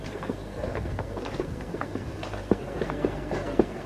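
Footsteps on a paved street: a run of light, irregular taps over faint outdoor background noise.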